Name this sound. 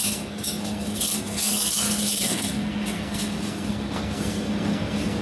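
dishes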